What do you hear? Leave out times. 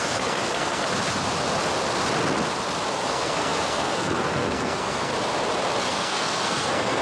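Wind buffeting the camera microphone of a skydiver descending under an open parachute.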